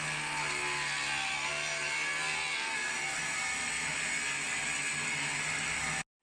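Cordless DeWalt angle grinder cutting through aluminium angle with a thin cutting disc: a steady grinding whine. It drops out briefly near the end, then starts again.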